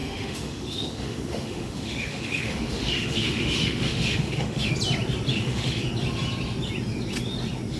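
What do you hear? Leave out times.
Small birds chirping and twittering all through.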